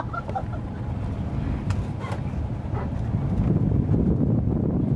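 Zoo tram driving along, a steady low rumble of its running with wind buffeting the microphone, growing a little louder about halfway through.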